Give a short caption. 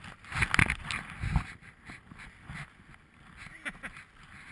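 Skis hissing and swishing through deep powder snow, with scattered clicks and knocks of skis and poles. There are a few louder rushes.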